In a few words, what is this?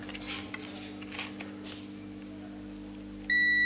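multimeter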